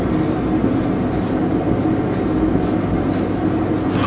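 Marker pen drawing on a whiteboard: a string of short, faint scratching strokes as boxes are drawn.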